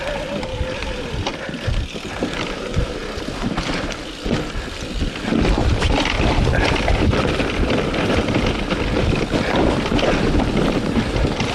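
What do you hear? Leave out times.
Electric mountain bike ridden down a rough enduro trail: tyres rolling over rocks and gravel with the frame and parts rattling.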